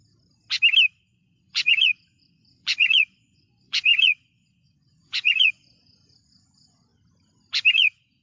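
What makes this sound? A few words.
bulbul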